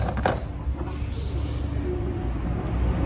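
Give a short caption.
Metal scissors clicking and snipping at a thin camera cable.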